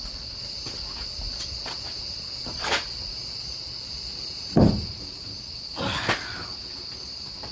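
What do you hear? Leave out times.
Crickets chirping steadily, with about six heavy wooden knocks as a large squared timber is handled and set down across wooden sawhorses.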